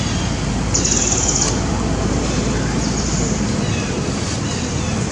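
Outdoor forest ambience: a high, rapidly pulsing buzzing trill lasting under a second comes about half a second in and again fainter about two and a half seconds in. Faint chirps and a low rumble run beneath it.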